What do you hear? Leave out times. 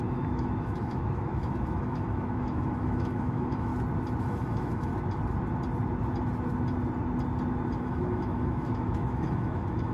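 Steady cabin noise inside a Boeing 737-8200 taxiing, its CFM LEAP-1B engines near idle: a continuous drone with a held low hum and faint higher tones.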